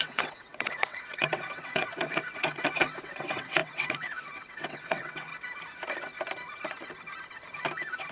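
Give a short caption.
Clicks, knocks and light clatter of wooden parts and metal linear bearing blocks being handled and fitted onto steel guide rods, irregular.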